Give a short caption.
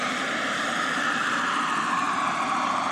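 Model gas turbine engine whining, its high tones sliding slowly down in pitch over a steady engine rush.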